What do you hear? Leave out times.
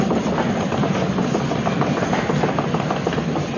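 Steady rumble of road traffic and airport surroundings with a constant fine rattle, picked up on a handheld camera's microphone.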